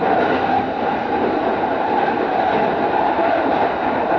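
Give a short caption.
Kintetsu 23000-series Ise-Shima Liner express running at speed, heard from the driver's cab: a steady rumble of wheels on rail with clacks as the wheels pass over rail joints.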